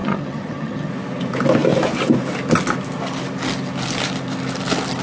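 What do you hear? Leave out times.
Hands working on small plastic headset parts with a tool.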